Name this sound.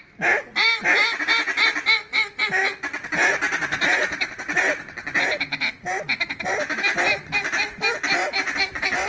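duck quacking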